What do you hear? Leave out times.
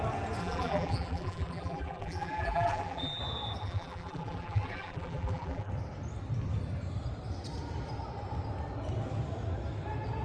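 Indistinct talk from spectators and players echoing in a large gymnasium, with a basketball bouncing on the hardwood floor as the shooter readies a free throw.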